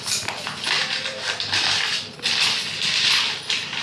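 Plastic and paper wrapping rustling and crinkling as a small wrapped packet is handled and unwrapped, in irregular bursts with a louder stretch in the second half.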